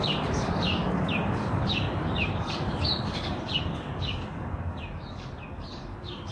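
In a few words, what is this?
bird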